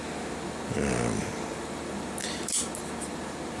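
A Benchmade Mini Griptilian folding knife being picked up and opened: a short cluster of sharp clicks about two and a half seconds in.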